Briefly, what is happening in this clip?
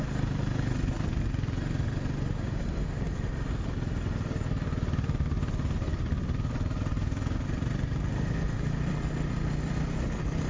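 Dirt bike engine running under way on a trail, loud and close to the camera, its note shifting with the throttle.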